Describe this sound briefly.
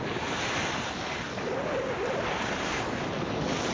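Wind rushing over a helmet-mounted camera's microphone while skiing downhill, with the skis hissing and scraping over packed snow, swelling and easing with each turn.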